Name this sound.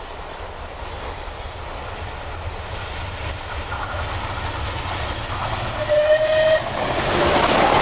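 steam train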